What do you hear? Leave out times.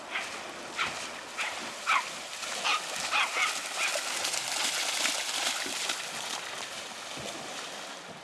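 Appenzeller Sennenhund splashing as it runs through a shallow river, over the steady rush of flowing water.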